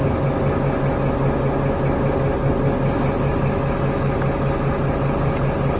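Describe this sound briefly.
Inside a city bus on the move.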